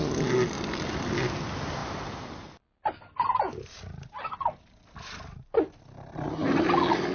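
A low rumbling animal voice over a steady hiss, then, after an abrupt cut about two and a half seconds in, a series of short animal growls and roars, each falling in pitch, with a longer rumbling growl near the end.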